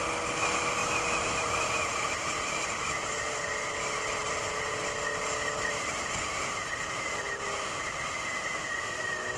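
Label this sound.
motorcycle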